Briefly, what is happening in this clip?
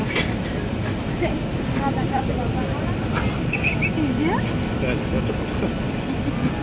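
Airbus A380 cabin noise on approach.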